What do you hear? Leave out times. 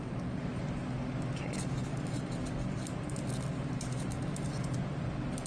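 Small metal scissors snipping and handling a sheet of thin nail transfer foil.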